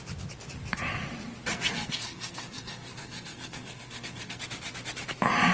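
Soft cloth buffing a leather bund watch strap: faint dry rubbing in a few short strokes, the last one near the end the loudest.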